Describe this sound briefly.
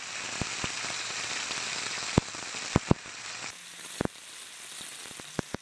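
Marinated murrel fish steaks sizzling in hot groundnut oil on a flat dosa griddle.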